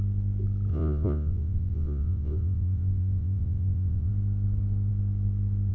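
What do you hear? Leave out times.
Steady low electrical hum with evenly spaced overtones, unchanging throughout.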